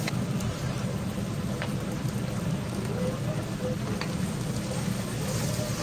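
Onions and garlic sizzling in hot oil in a metal wok, with a few sharp clicks of a wooden spatula against the pan and a steady low hum underneath. Near the end the sizzle grows brighter as raw chicken pieces drop into the wok.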